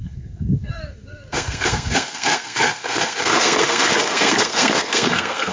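Water splashing and sloshing as wet fish are handled in a plastic crate: a dense run of irregular splashes that starts abruptly about one and a half seconds in.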